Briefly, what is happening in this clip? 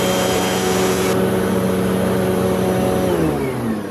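Hoover WindTunnel T-Series upright vacuum running with its brush roll on, the agitation of a brush roll set at a medium height.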